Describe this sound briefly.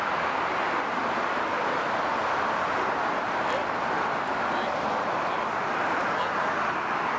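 Steady, even roar of outdoor background noise.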